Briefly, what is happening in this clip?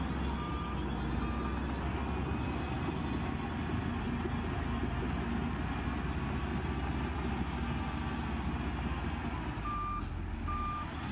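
Heavy diesel engines of a bulldozer and a dump truck running.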